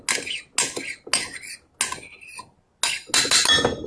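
Sharp clinks and taps against a glass Pyrex measuring cup in a double boiler as the last of the jojoba oil is emptied into it. There are about nine scattered strikes, with a quick run of them near the end, and some ring briefly like glass.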